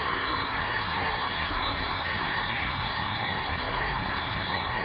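RC model airplane's motor and propeller running steadily, with wind rushing over the camera mounted on the plane.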